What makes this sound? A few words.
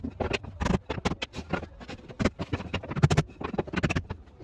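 knocking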